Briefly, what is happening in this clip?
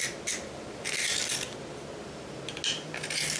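Stabilo All charcoal pencil writing on a mixed-media journal page.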